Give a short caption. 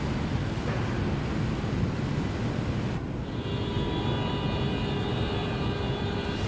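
Metro train rumbling in an underground station.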